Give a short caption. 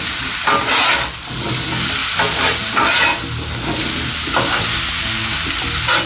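French fries sizzling in oil on the steel top of a Blackstone 22-inch flat-top griddle, over a steady hiss. Several sharp scrapes of metal spatulas across the griddle as the fries are turned.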